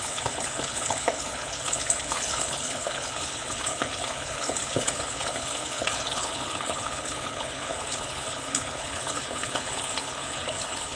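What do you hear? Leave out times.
Palm oil with onions sizzling steadily in a small steel pot, with scattered small crackles, slowly getting a little quieter as chopped waterleaf is piled in.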